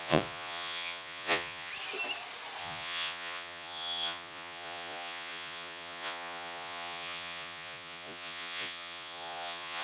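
Paintbrush working on a sheet of paper fixed to a wall, with two sharp knocks about a second and a second in and a few lighter ticks, over a steady high-pitched hiss.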